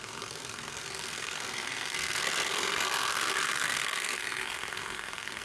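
Turbospoke bicycle exhaust: its plastic card flaps against the spinning spokes, giving a fast, motorbike-like rattle that grows louder as the bike approaches, peaks about two and a half to three and a half seconds in, then fades as it rides past.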